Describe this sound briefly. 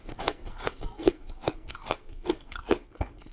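Frozen passion fruit ice being bitten and chewed close to the microphones: a dense, continuous crackle of crunching, with several louder bites spread through it.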